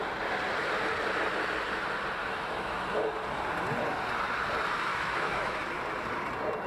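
Model trains running on a circular metal track close by, a steady rolling noise over the hubbub of a crowded exhibition hall.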